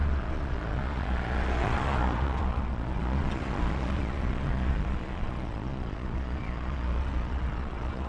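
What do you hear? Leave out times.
Road traffic heard from a moving bicycle, with wind rumbling steadily on the GoPro's microphone.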